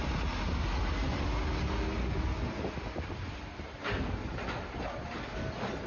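Light truck's diesel engine running as it drives off at low speed, a steady low rumble, with two sharp clunks, one about four seconds in and one at the end.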